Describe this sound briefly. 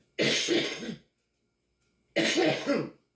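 A woman coughing: first a few short coughs and throat clearing.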